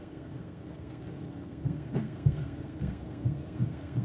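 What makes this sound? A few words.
gulping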